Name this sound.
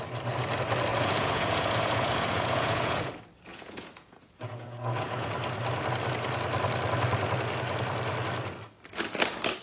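sewing machine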